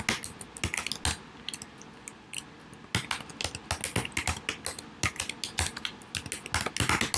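Typing on a computer keyboard: quick runs of key clicks, a pause of a couple of seconds, then another longer run of typing.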